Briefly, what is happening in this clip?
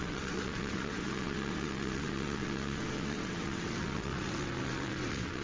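Engine of a modified off-road 4x4 running at high revs under load in deep mud, held fairly steady.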